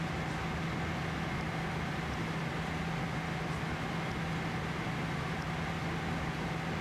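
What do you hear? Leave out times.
Steady cabin noise of a Boeing 777-300ER in cruise: the even rush of air and engine drone, with a constant low hum under it.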